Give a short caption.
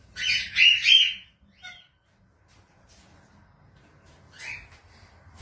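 Cockatiels calling with short, harsh squawks.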